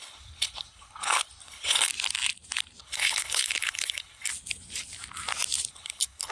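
Irregular crinkling and rustling as nitrile-gloved hands handle a coiled USB cable with its paper band and push it back into a cardboard box. It comes in short crackly bursts starting about a second in.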